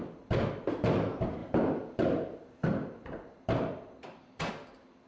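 A rapid series of about nine loud knocks or bangs, roughly two a second, each dying away quickly, stopping about three quarters of the way through.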